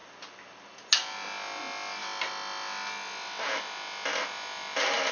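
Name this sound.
hair clipper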